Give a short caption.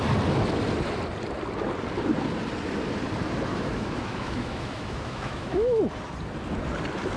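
Surf washing and foaming against the rocks of a jetty, with some wind on the microphone.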